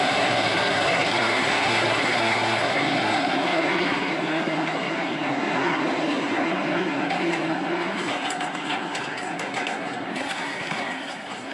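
Allis-Chalmers 4W-220 articulated four-wheel-drive tractor's diesel engine running steadily under load as it pulls a Kinze 3600 corn planter past, fading as the tractor moves away. In the second half there is light clicking and rattling from the planter's row units going by.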